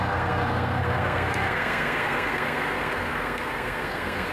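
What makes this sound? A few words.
vehicle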